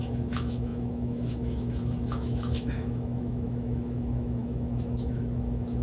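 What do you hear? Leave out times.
Small clicks, scrapes and rustles of fingers working a cloth patch along a thin plastic gun-cleaning rod, scattered irregularly over a steady low hum.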